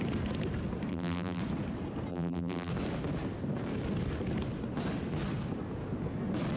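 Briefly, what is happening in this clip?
Fireworks display: a continuous barrage of booms and crackles.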